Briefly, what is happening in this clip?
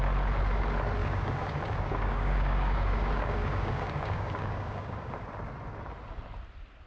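Strong wind blowing over the microphone.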